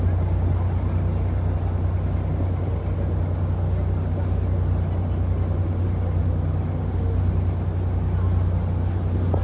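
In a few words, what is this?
boat engine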